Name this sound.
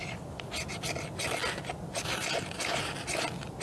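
ferro rod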